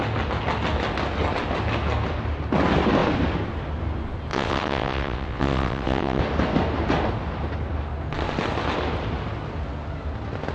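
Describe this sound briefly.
Fireworks launched from the Taipei 101 skyscraper, heard close up: a dense, continuous run of bangs and rapid crackling.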